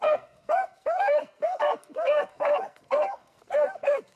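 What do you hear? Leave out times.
Pack of beagles baying while running a rabbit's track.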